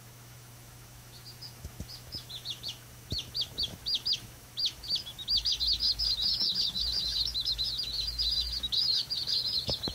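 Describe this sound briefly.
A group of day-old White Australorp chicks peeping.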